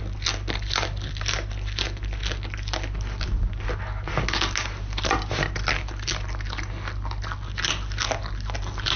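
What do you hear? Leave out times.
A dog biting and chewing crisp scorched-rice crust (nurungji).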